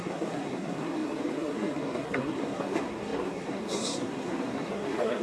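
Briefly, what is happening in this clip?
A car driving slowly along a paved road, heard from inside the cabin: steady engine and tyre noise.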